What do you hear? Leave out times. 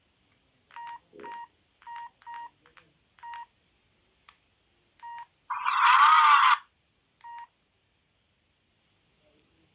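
Mini mobile phone's keypad beeps, about a dozen short single-pitch beeps as the menus are scrolled.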